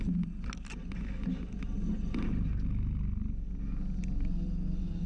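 Suzuki Grand Vitara's engine idling steadily, with a few sharp clicks and knocks over it.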